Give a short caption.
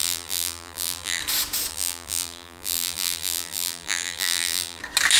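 Aerosol spray paint can sprayed onto a small hanging bracket in a quick run of short hissing bursts.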